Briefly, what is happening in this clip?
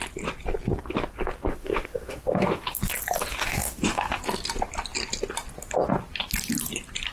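Close-miked biting and chewing of a strawberry cream tart: the crisp pastry shell crunches and crackles irregularly between soft, wet chewing of the cream.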